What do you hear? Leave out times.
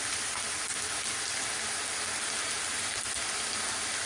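Bacon, hash browns and eggs sizzling in bacon fat in a frying pan: a steady hiss with scattered small pops and crackles.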